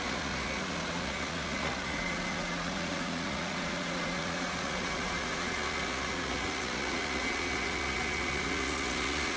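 Bobcat S650 skid-steer loader's diesel engine running steadily while the lift arms raise a bucket of dirt.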